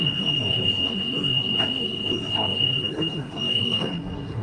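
A whistle blowing one long, steady, high note for about three and a half seconds, which then rises slightly and wavers briefly before it stops.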